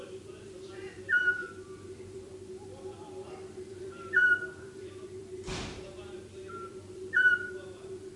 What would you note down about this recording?
greece, monodendri, evening, scops owl, voices